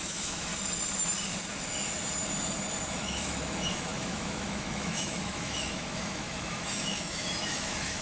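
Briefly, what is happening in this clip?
Empty autorack cars of a CSX freight train rolling past: a steady rumble and rattle of steel wheels on the rails.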